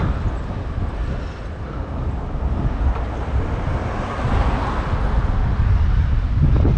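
Wind buffeting the microphone of a camera carried on a moving bicycle: a steady low rumble with a hiss that eases off about one and a half seconds in and swells again a few seconds later.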